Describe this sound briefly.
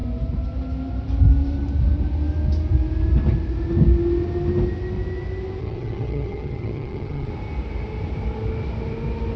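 Seibu 2000 series electric train accelerating.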